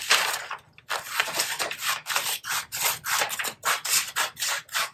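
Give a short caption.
Scissors cutting through a sheet of butcher paper: a quick run of crisp snips with the paper crackling and rustling.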